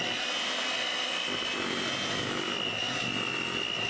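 Electric hand mixer running at a steady speed, its twin wire beaters whipping strawberry buttercream frosting in a stainless steel bowl, with a steady high motor whine.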